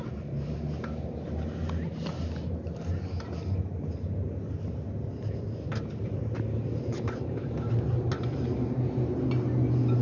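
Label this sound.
machinery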